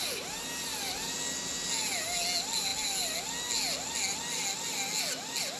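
Power grinder whining, its pitch sagging and recovering again and again as it is pressed into the metal, grinding down the ridge on the end of a starter's Bendix shaft to free a stuck nut.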